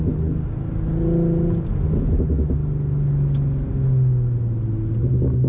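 2004 Infiniti G35 coupe's 3.5-litre V6 engine heard from inside the cabin while driving, its steady note dropping in pitch about halfway through as the car eases off.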